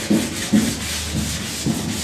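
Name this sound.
hand sanding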